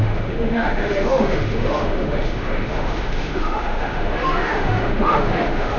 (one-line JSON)
{"title": "Genoa, Gran Ristoro", "date": "2001-03-01", "description": "very special food store in genova", "latitude": "44.41", "longitude": "8.93", "altitude": "20", "timezone": "Europe/Berlin"}